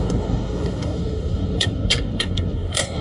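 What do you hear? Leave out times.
Sharp metallic clicks and clinks of socket-wrench hand tools (socket, extension, ratchet) being handled and fitted onto a car's wheel lug nuts.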